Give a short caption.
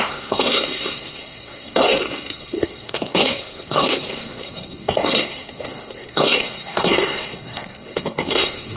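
Pointed gourd frying in oil in an aluminium wok, a metal spatula stirring and scraping against the pan.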